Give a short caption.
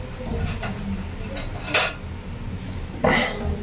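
Handling a stainless steel bolt latch and screwdriver against a wooden door.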